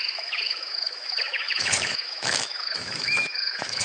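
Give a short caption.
Natural forest ambience: a steady, high insect trill, with scattered short chirps and many brief, sharp clicks.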